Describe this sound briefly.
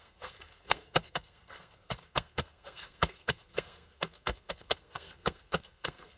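Rubber-gloved hands digging, scraping and scooping dry soil and manure by hand.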